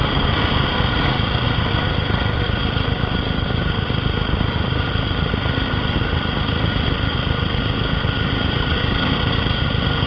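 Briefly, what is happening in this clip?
Single-cylinder dual-sport motorcycle engine running at a steady cruise on a dirt trail, with rushing wind and road noise underneath.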